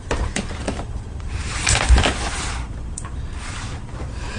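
Handling noises of someone moving close to the recording device: rubbing and shuffling, with a loud knock and a thump about two seconds in and a few lighter clicks.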